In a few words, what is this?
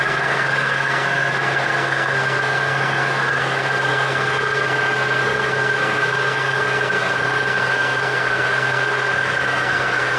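motorcycle engine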